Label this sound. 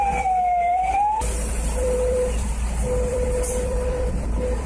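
siren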